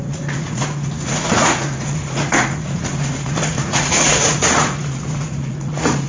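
Plastic wrapping rustling and crinkling in short bursts as it is pulled off the wrapped legs of an office chair's star base, with one sharp click about two seconds in.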